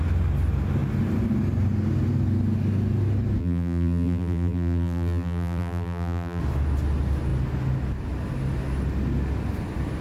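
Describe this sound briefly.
Road traffic.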